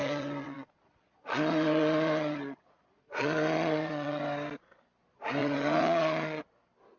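Moose calling: four long, pitched calls, each lasting about a second or a little more, with short silent gaps between them.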